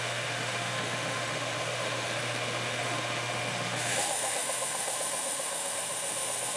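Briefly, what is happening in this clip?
Bench belt sander running, with a metal part held against its belt and sanded.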